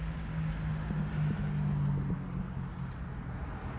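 Street traffic noise with a low, steady hum that swells for about two seconds and then fades.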